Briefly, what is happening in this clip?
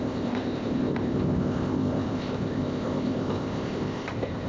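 Wind and sea rushing past a sailing yacht under way in choppy water, with waves slapping along the hull. A steady rushing noise with a few faint ticks through it.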